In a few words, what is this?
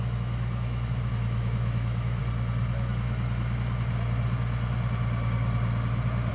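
tractor engine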